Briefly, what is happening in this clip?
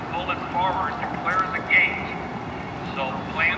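Station public-address announcement continuing over the loudspeakers, with a steady low rumble beneath it.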